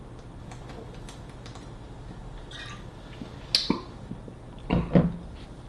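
Glass drink bottle set down on a hard surface with one sharp clink about four seconds in, followed by a couple of duller knocks, among quiet small handling clicks.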